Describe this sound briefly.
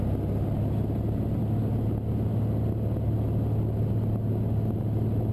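1956 Cessna 172's Continental O-300 six-cylinder engine and propeller running steadily at low power as the plane rolls over a grass airstrip, heard from inside the cockpit.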